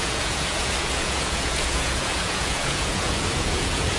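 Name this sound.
rain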